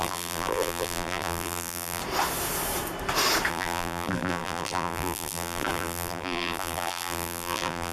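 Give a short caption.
A stiff-bristled scrubbing brush rubbed back and forth through wet paint on a large paper sheet, a rasping scrub in uneven strokes, with a few sharp clicks among them.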